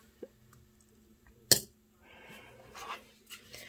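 A tea light in its metal cup is dropped into a glass votive holder, giving one sharp click a little under two seconds in, with a fainter tap before it and soft handling noise after.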